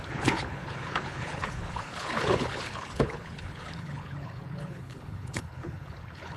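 Small fishing boat's engine running steadily, with several sharp knocks and clatters over it.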